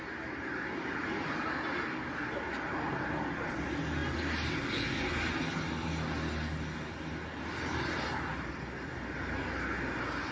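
Road traffic going by: a steady roar of engines and tyres, with a low engine hum from a large vehicle swelling from about three and a half seconds in and easing after about eight.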